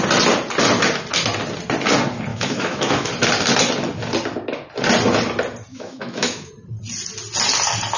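Plastic packet of ready-made French fries crinkling and rustling as a hand digs into it, then the fries going into hot oil in a kadhai and sizzling steadily from about six and a half seconds in.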